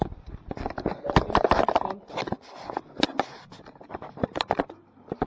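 Irregular knocks, clicks and scraping of handling noise as the camera is picked up, rubbed and moved, loudest about one and a half seconds in and again around the middle.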